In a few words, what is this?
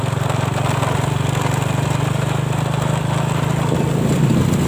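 motorcycle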